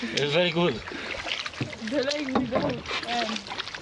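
People's voices talking in a canoe, with the light splashes and drips of paddles working the lake water between the words.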